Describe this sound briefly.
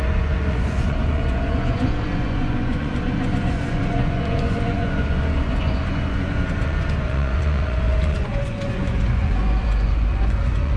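Massey Ferguson 7718S tractor's six-cylinder diesel engine running under way, heard from inside the cab, its note rising and falling slightly with engine speed.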